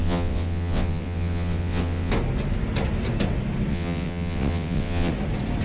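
Steady low rumble of street traffic, with frequent sharp clicks and knocks over it, a few each second.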